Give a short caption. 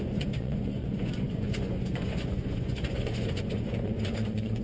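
Subaru rally car's engine running hard at speed on a gravel road, its note holding steady with small shifts in pitch.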